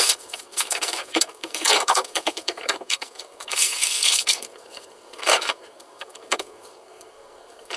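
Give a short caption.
Timber boards being handled and laid down: scattered wooden knocks and clatters.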